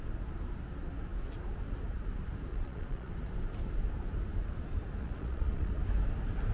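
City street ambience dominated by a steady low rumble of road traffic, with two faint clicks about one and three and a half seconds in.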